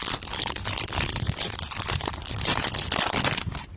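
Foil wrapper of a Panini trading-card sachet torn open and crinkled by hand, with crackly rustling throughout; near the end the cards are pulled out of the pack.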